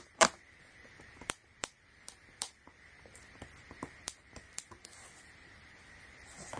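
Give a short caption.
Hands handling a pair of sneakers.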